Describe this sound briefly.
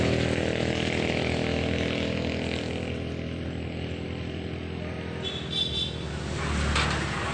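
A motorcycle-type engine running and slowly fading away, like a vehicle moving off into the distance.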